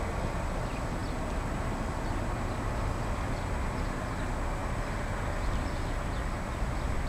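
Distant ATR 72-500 twin-turboprop airliner on the runway, a steady drone of its propellers and engines mixed with wind noise on the microphone.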